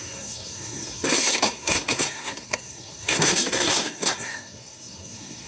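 Two bursts of clattering and scraping, each about a second long and a second apart: hard metal parts knocking and clinking against each other.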